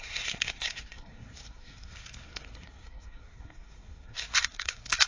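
Foil candy wrapper crinkling as it is handled, then a louder run of quick, sharp crinkling clicks about four seconds in, over a steady low hum.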